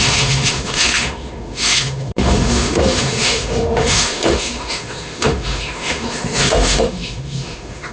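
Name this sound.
ladle and pot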